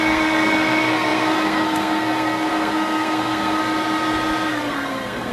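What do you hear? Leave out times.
Corsair H80i CPU liquid cooler running loud at PC start-up.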